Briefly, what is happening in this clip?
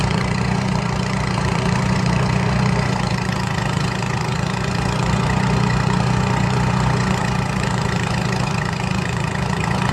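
Motorised rice threshing machine running steadily, its engine driving the threshing drum while sheaves of rice are fed in by hand.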